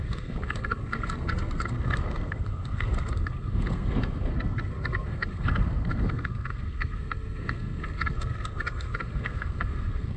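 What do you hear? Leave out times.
Bicycle riding along: wind buffeting the microphone over a steady rumble of tyres on the path, with many small clicks and rattles from the bike.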